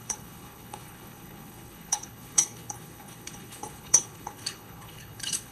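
A utensil scraping and clinking against glass bowls as a stuffing and carrot mixture is scraped out of a glass mixing bowl into a glass casserole bowl: scattered light clinks and taps, the sharpest about two and a half and four seconds in.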